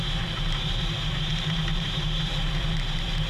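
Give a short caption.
Vehicle engine running steadily while driving at a constant speed, mixed with road and wind noise, picked up by a camera on the bonnet.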